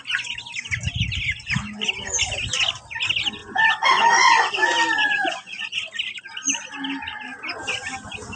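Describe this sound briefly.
A flock of month-old chicks peeping in quick, high chirps.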